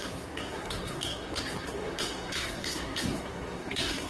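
Close-miked eating sounds: a string of short, sharp crunches and clicks, a few a second, from chewing and handling crispy fried food.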